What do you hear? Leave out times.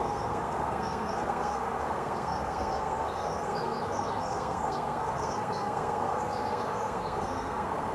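Outdoor ambience: a steady background noise, with many faint, short high chirps and twitters from small birds scattered throughout.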